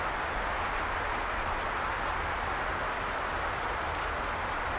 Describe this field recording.
Ling Kok Shan, with a height of 250m, located at the east part of Lamma Island, getting famous of its strange rocks. You can hear different kinds of bird and hawks calls, as well as some plane flying over. 菱角山高250米位於南丫島東部，有不少奇岩怪石。你可聽到不同鳥類和鷹的叫聲，以及飛機聲。, #Bird, #Hawk, #Eagle, #Seagull, #Crow, #Cricket, #Plane, #Wind